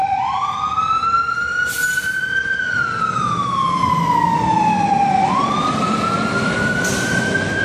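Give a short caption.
Fire apparatus siren wailing.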